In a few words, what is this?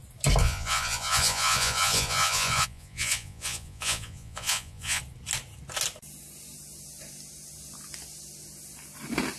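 whisk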